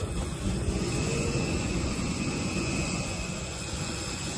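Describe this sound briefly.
Steady low rumble of a vehicle driving along a highway, heard from inside.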